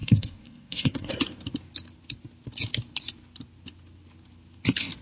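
Computer keyboard being typed on, faint key clicks in several short bursts with pauses between.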